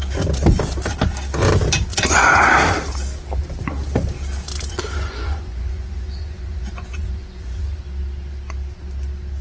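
Scattered small clicks and rustling of hands working a wire and a plastic clip into place in the truck, busiest in the first half, then quieter, over a steady low hum.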